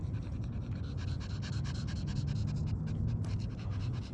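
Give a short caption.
A dog panting over a steady low rumble.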